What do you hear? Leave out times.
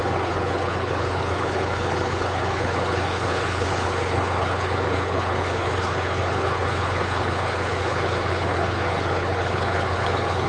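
Standing NJ Transit passenger train's locomotive running at rest, a steady hum of many held tones with a strong low drone.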